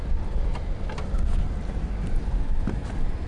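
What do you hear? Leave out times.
Low, steady rumble of an idling boat engine, with a few light knocks and footsteps on a wooden boat deck.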